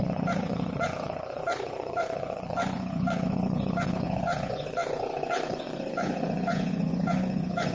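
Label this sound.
unknown noise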